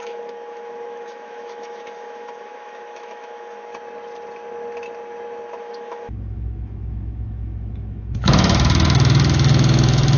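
Pneumatic rivet gun driving a solid rivet through the aluminium skin of an RV-10 horizontal stabilizer into a stringer, against a bucking bar held behind it: one loud burst of rapid hammering about two seconds long, starting about eight and a half seconds in. Before it, a steady hum with small clicks and taps, which cuts off to a low rumble a couple of seconds before the gun fires.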